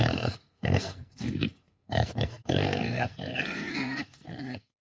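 Pigs calling: four or five short calls, then a longer run of calls that cuts off suddenly near the end.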